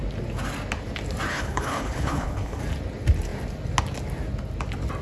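A hand squeezing and stirring thick, wet batter full of black olives in a bowl: soft squelching with a few sharp light clicks scattered through it.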